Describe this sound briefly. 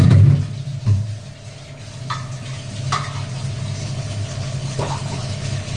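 Kitchen tap water running into a sink while steel utensils are rinsed, with clanks of metal on metal.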